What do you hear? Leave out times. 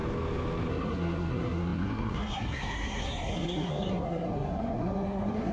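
SR5 200cc kart engine running hard, its pitch rising and falling.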